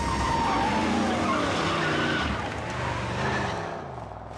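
A Pontiac sports car speeding off with a loud tire squeal that drops in pitch, then its engine fading away as it drives off.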